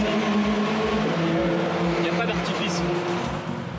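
Dallara Stradale's turbocharged 2.3-litre Ford EcoBoost four-cylinder idling steadily.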